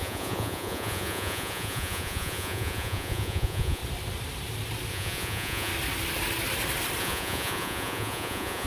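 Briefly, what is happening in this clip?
Golf cart driving across a flooded, rain-soaked yard: a steady rush of tyres through water and wet grass over the cart's low running hum.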